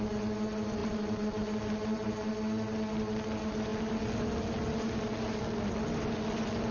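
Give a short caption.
DJI Mavic Pro quadcopter's propellers and motors running close to the microphone: a loud, steady buzzing hum.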